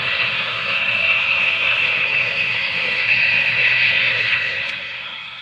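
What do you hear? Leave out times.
HO scale model Burlington streamlined diesel passenger train running past, with diesel engine sound and running noise. It grows louder as the train draws near and passes.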